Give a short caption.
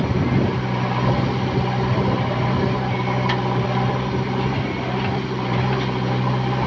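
JCB 3DX backhoe loader's diesel engine running steadily while the backhoe digs stony soil.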